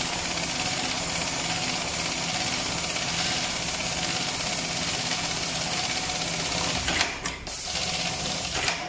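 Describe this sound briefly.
HighTex MLK500-2516ECO automatic pattern sewing machine stitching through thick harness webbing.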